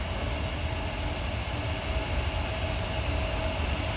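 A train approaching in the distance: a steady low rumble with a faint steady hum.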